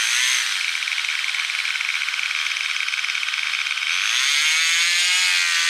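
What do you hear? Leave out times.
A few faint clicks.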